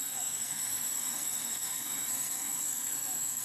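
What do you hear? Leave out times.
Small gas-turbine engines of radio-controlled model jets running.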